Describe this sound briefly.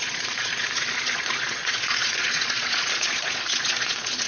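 Eggs frying in hot oil and butter in a carbon steel skillet.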